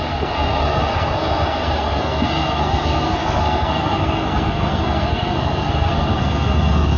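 Heavy diesel semi-truck engine running steadily at low revs, a constant low drone with faint steady tones above it.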